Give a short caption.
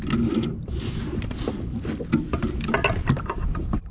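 Wind rumble on the microphone.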